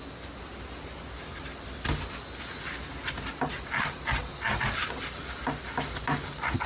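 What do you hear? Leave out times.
Felting needle jabbing into a wad of wool on a foam pad.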